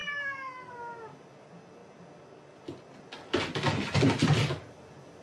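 A cat gives one long meow that falls in pitch. About three seconds in comes a loud, rough noisy burst lasting just over a second as a dog and a cat scuffle.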